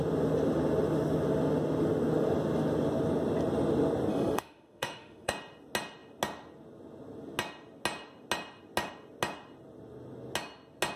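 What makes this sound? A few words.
hammer on anvil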